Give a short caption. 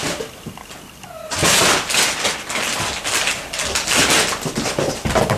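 Ragdoll kittens play-fighting on a fabric sofa.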